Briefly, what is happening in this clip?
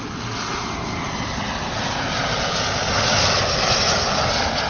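A jet airliner flying overhead.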